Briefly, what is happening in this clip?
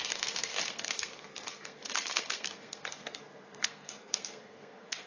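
Clear plastic bag of model-kit runners crinkling as it is handled.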